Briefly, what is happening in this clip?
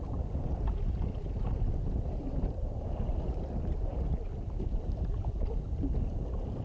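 Wind rumbling on the microphone, with water moving against a jet ski's hull: a low, steady noise with no clear engine tone.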